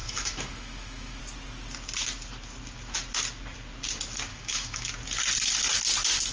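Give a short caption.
Trading card packs being handled and opened.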